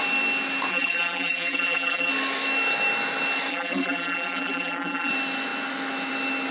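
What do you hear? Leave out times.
Toy vacuum cleaner running with a steady whirring hum as a toddler pushes it across the carpet, with a few sharp knocks as it is bumped about.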